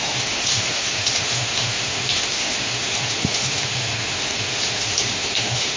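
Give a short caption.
Torrential rain pouring down and splashing on the road and hard surfaces: a steady, even hiss with scattered sharper taps of individual drops.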